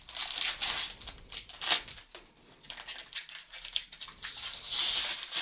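Thin clear plastic bag crinkling and rustling in irregular bursts as a clear silicone phone case is handled and pulled out of it, loudest a little after four and a half seconds in.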